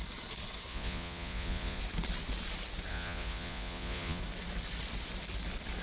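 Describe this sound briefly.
A steady hiss of rain.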